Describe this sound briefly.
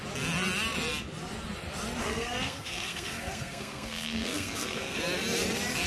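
A pack of youth motocross bikes racing, a KTM 85 two-stroke among them, their engines revving up and falling back in overlapping rising and falling pitches as the riders throttle and shift.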